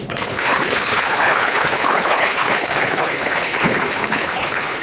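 Audience clapping in steady applause, beginning a moment in and starting to die away near the end.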